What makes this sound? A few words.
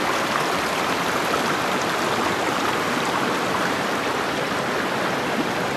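river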